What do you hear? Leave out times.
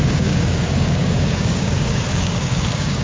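A Toyota pickup truck drives past and away on wet asphalt.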